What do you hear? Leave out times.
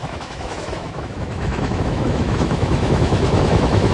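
Train running at speed, hauled by twin EMD diesel locomotives, with a steady low engine drone under the running noise.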